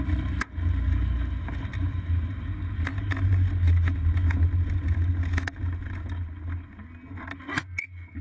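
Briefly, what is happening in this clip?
Golf cart driving, heard from a mount low on the cart: a steady low rumble of wind and running noise, with scattered rattles and knocks from bumps.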